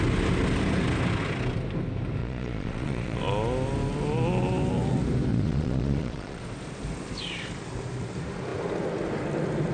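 Car wash heard from inside the car: water spray drumming on the car body over a steady low rumble of the wash machinery. A brief wavering, gliding pitched sound comes about three and a half seconds in, and the whole sound grows quieter about two-thirds of the way through.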